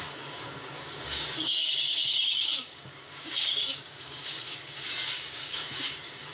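A goat bleating twice. A long, wavering bleat comes about two seconds in, and a short one follows about a second later.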